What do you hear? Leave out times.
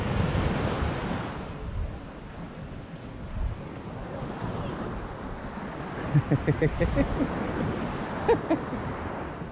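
Small waves breaking and washing up a sandy beach, with wind on the microphone.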